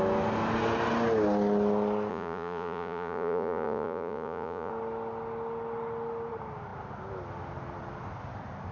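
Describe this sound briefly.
BMW 335i's turbocharged straight-six through a stainless cat-back performance exhaust, accelerating hard.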